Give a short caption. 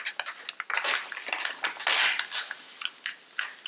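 Regular origami paper being folded and creased by hand.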